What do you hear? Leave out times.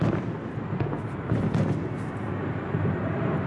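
Aerial firework shells bursting in quick, irregular succession: sharp booms and cracks over a continuous rumble.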